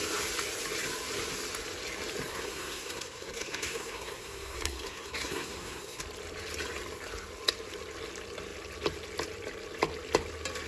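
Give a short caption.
Chicken frying in oil in a steel pot with a steady sizzle as spices are stirred in with a spatula.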